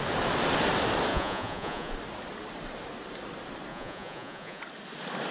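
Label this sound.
surf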